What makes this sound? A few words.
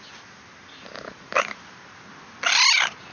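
cat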